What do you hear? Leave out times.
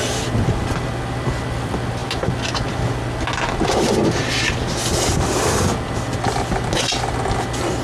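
Sheet of slightly thick coloured drawing paper rustling and swishing in short strokes as hands fold it and run fingers along the creases.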